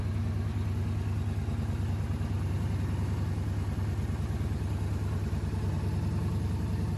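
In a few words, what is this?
motorcycle engine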